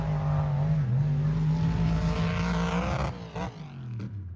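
Mega truck engine held at high revs for about three seconds, then off the throttle with the pitch falling, followed by a few short, choppy blips.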